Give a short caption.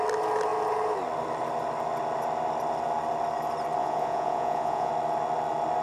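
The catamaran's engine running, sped up with the fast-motion footage so that it sounds as a high, steady whine of several tones.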